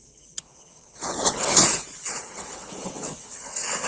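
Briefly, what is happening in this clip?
A row of homemade firecrackers burning.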